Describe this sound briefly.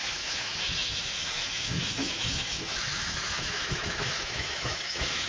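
Compressed-air blow gun hissing in one long steady blast.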